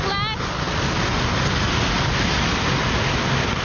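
Steady rushing wind noise buffeting the microphone, heavy in the low end, with a brief voice at the very start.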